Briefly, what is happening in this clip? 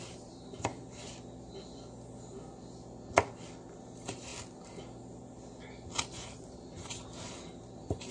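Small paring knife cutting tomato on a wooden cutting board.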